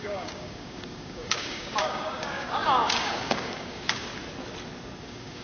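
Sharp slaps and knocks of a drill rifle being handled in a solo armed drill routine, about half a dozen single hits spread over the first four seconds, with a few short squeak-like sounds between them.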